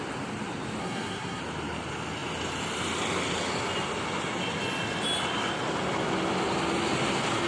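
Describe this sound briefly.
Busy city road traffic: motorcycles, scooters and cars driving past.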